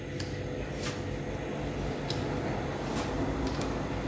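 Tarot cards being dealt one by one onto a wooden tabletop: a few faint, light ticks and slides of card on wood, over a low steady hum.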